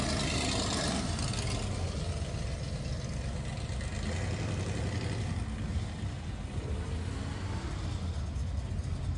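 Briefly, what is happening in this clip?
Car engine running with a steady low rumble.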